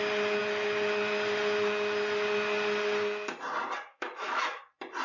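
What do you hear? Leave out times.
Graphite electric orbital sander running steadily with its pad against the bayonet's steel blade.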